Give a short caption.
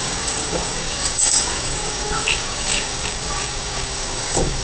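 Computer mouse clicks, a few scattered and sharp, some in quick pairs, over faint room noise.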